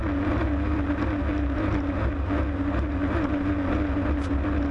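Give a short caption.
Racing hydroplane's engine running hard at a steady, nearly unchanging pitch, heard from on board the boat over a constant low rush.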